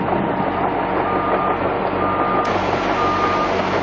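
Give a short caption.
Heavy diesel earthmoving machinery running steadily under load.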